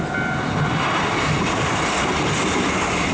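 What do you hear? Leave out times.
Shizuoka Railway electric commuter trains running on the line, with wheel-on-rail clatter and motor noise as a train pulls out of the station. After a cut, level-crossing warning bells ring in a steady repeating two-tone pattern while trains rumble past the crossing, the running noise swelling as each one goes by.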